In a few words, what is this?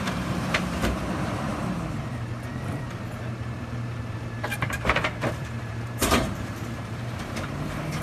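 garbage truck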